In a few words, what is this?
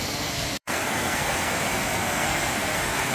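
waterfall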